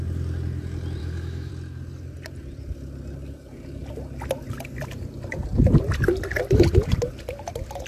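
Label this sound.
pouring liquid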